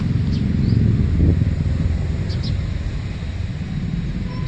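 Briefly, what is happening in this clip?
Maruti Suzuki Swift Dzire's 1.3-litre DDiS four-cylinder diesel engine idling, a steady low rumble.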